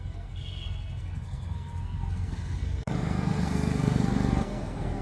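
A motor running steadily, with an abrupt cut about two and a half seconds in, then a louder stretch lasting a second or two.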